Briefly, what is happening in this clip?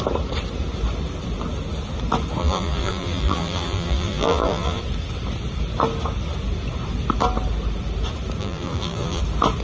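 Tennis ball struck back and forth in a rally.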